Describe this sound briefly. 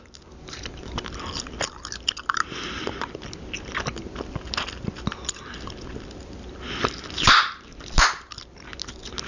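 Bubble gum chewed and popped close to the microphone: wet smacking and clicking throughout, with sharp, loud gum pops in clusters.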